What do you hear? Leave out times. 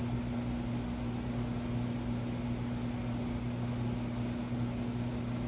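A steady, unchanging electrical-mechanical hum with two clear low pitches, one an octave above the other, over a faint hiss, as from a running appliance such as a fan or air conditioner.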